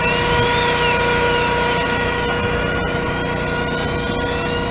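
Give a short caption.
An engine running steadily with a constant pitched hum.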